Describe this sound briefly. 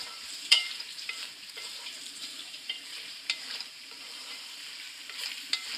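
Red kidney bean masala sizzling and frying in a steel karahi while a wooden spatula stirs and scrapes it, with scattered knocks of the spatula against the pan.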